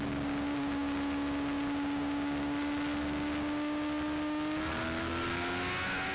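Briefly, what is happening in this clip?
Racing sidecar's engine at race pace, heard onboard.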